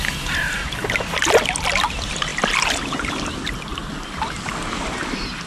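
Water sloshing and dripping around hands releasing an asp, with a brief louder splash about a second in as the fish kicks free, then soft lapping water.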